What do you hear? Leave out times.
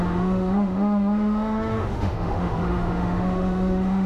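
Lada 2107 1.3 kit car's four-cylinder rally engine heard from inside the cabin under hard acceleration, its pitch climbing through each gear and dropping sharply at every upshift, with lifts off the throttle for corners, several times over.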